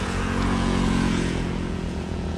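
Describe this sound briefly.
A motor vehicle's engine passing on the road.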